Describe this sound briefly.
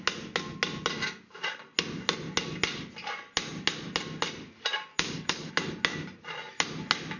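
Tinsmith's hammer tapping rapidly around the rim of a galvanized steel pipe cap, driving the edge and swage bead down flat to close the seam.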